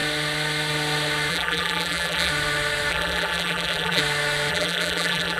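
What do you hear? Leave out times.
The motor of a radio-controlled model rescue boat, carrying the camera, whines steadily.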